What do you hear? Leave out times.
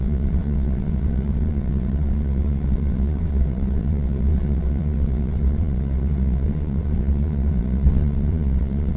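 Steady low rumble inside the cabin of a Boeing 737-800 taxiing before takeoff, its CFM56 turbofans at low taxi power.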